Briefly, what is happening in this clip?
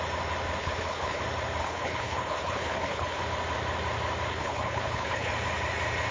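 A KiHa 40-series diesel railcar's engine idling at a standstill, a steady low hum.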